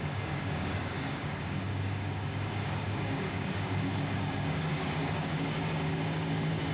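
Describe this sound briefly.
Supercharged 540 cubic inch big-block Chevy V8 running steadily at a low, even speed on the engine dyno after a full-power pull.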